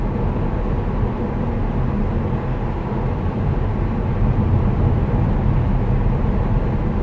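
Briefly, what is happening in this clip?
Steady cabin noise of a 2008 Saab 9-5 2.3t BioPower cruising at motorway speed, about 85–90 km/h: a low, even rumble of tyres on the road with the engine running under light load, heard from inside the car.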